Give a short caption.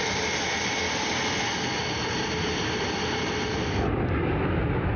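Ilyushin Il-76MD military transport's four D-30KP turbofan engines running on the ground with a steady high whine.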